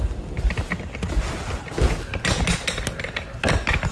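A few sharp clicks and knocks over a quiet background, in two clusters: one about two and a half seconds in, another near the end.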